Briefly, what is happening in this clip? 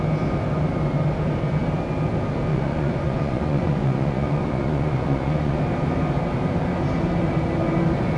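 Korail class 8200 electric locomotive pulling a passenger train away from a station platform.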